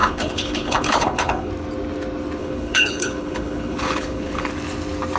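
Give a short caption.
Irregular metal knocks, taps and scrapes of hand tools working the rusted rear frame section of a 1958 VW bus, over a steady low hum.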